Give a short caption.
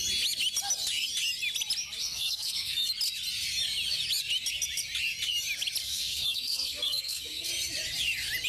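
Dense chorus of many caged oriental magpie-robins singing at once: fast, overlapping whistles and chirps with no pause.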